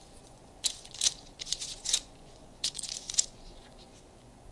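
Crumpled brown kraft paper crackling and crinkling in short clusters as Audi ring emblems are handled on it, with a first group about a second in and a second group around three seconds in.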